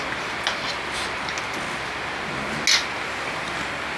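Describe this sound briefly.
Enamel plates, a metal serving pan and cutlery clinking and knocking as food is served out.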